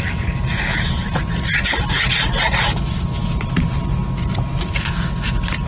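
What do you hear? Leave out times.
Cardstock being handled on a cutting mat: faint rustling, rubbing and scraping of paper, in bursts, with a few light clicks and taps.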